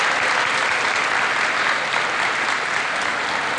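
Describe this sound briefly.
A large outdoor crowd applauding.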